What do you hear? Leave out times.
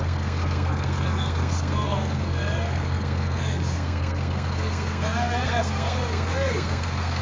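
A 1993 Dodge Ram 350's Cummins 12-valve turbo diesel inline-six idling with a steady, even low hum.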